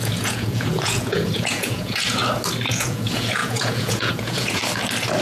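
Close-up eating sounds: chewing and biting on fried chicken nuggets, with irregular small crunches and mouth clicks. A few sharper crunches come about two seconds in, about four seconds in, and near the end.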